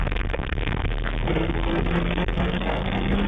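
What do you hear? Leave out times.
Sportbike engine running hard on track under heavy rushing wind noise.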